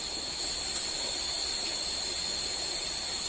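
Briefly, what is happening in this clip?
Steady high-pitched hiss of background ambience.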